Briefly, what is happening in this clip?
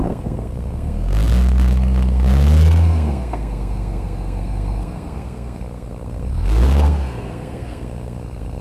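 Hummer H3 engine through its Magnaflow exhaust, revving in short throttle bursts while the truck crawls out over dirt and rock.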